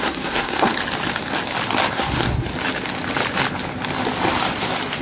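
Plastic courier mailer bag crinkling and rustling as hands pull it open and reach inside, with scattered sharp crackles.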